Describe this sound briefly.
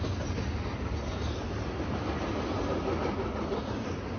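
Double-stack intermodal freight train's well cars rolling past: a continuous rumble of steel wheels on the rails, swelling and easing in loudness as the cars go by.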